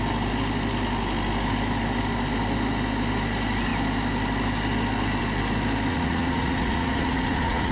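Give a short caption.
TAFE 5900 DI tractor's diesel engine running steadily under load, working a rotary tiller through wet, muddy soil.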